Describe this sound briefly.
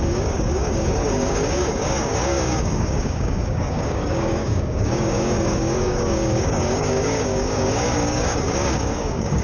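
Super Late Model dirt race car's V8 engine at race pace, heard from inside the cockpit. Its pitch rises and falls in waves as it is worked through the laps.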